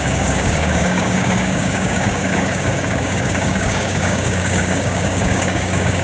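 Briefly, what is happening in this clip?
Kubota DC70 Plus rice combine harvester running steadily as it works through the paddy: a constant diesel engine hum with machinery noise over it.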